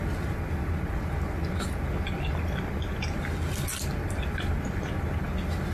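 A person chewing a mouthful of spaghetti close to the microphone, with a few faint clicks, over a low steady hum.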